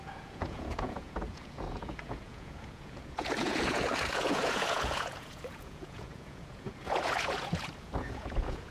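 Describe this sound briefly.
Hooked bass thrashing and splashing at the water's surface beside the boat.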